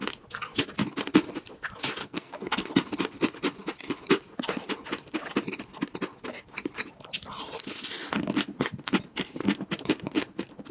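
Close-miked eating of whipped cream from wooden spoons: a quick run of wet lip smacks and mouth clicks, with one longer hiss-like sound about seven and a half seconds in.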